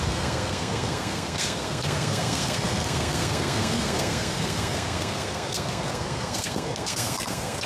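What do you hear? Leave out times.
Open wood fire crackling, with scattered sharp pops and clicks over a steady hiss, and voices talking faintly in the background.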